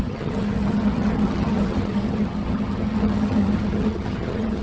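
Evinrude 250 V6 two-stroke outboard motor running steadily at planing speed, with the wake's water rushing.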